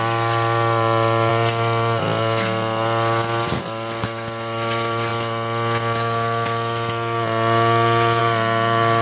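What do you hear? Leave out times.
Backpack brush cutter engine running at high speed while its cutting head clears grass down to the soil.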